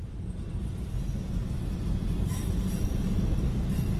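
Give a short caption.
Norfolk Southern EMD SD40-2 diesel locomotive sounding its air horn for grade crossings.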